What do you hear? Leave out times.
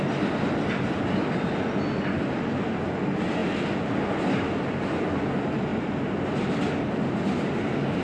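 Siemens R160B subway car running at speed through a tunnel on the express track, heard from inside the car: a steady loud rumble of wheels on rail with scattered clicks over the rail joints.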